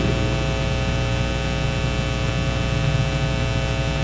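Steady electrical mains hum with a faint hiss beneath it, in a pause between spoken sentences.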